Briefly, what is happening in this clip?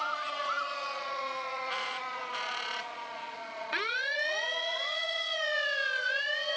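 Fire truck siren wailing, its pitch sliding slowly down for most of the time.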